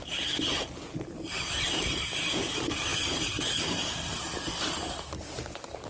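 Rubbing, rasping handling noise with three soft knocks, the sound dying down near the end.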